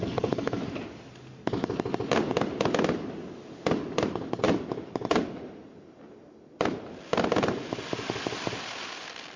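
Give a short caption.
A 36-shot consumer firework cake firing, its shots going off in quick clusters of sharp bangs. Between the clusters come stretches of hissing noise.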